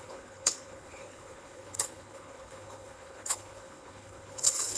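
Crisp crunches of firm raw fruit being chewed: three sharp crunches about a second and a half apart, then a soft hiss near the end.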